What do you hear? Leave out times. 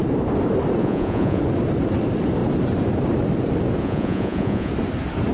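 Steady rush of churning propeller wash behind the stern of the ferry Mega Express Two as it leaves its berth, mixed with a low rumble and wind buffeting the microphone.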